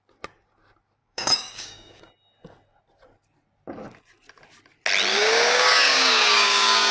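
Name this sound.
angle grinder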